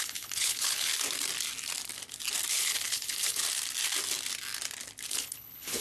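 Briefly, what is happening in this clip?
Foil Topps Chrome trading-card pack wrappers crinkling and tearing in repeated irregular bursts as packs are ripped open and handled.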